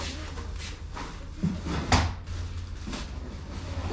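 Plastic packaging rustling as parts are handled, with one sharp knock about two seconds in. A low steady hum runs underneath.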